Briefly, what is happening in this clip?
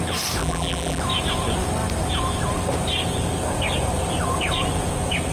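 Birds chirping over and over in short, quick falling calls, with a steady high-pitched tone beneath them.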